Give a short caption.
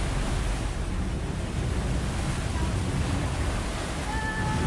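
Wind buffeting the microphone over the steady rush of open-ocean water alongside a boat.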